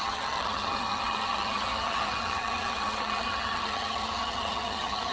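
Handheld electric heat gun running steadily, an even blowing noise over a constant low motor hum, as it warms vinyl wrap film to soften it for laying down.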